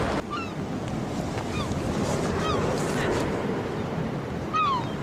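Steady wind and surf noise from the sea, with short falling bird calls several times, the loudest near the end.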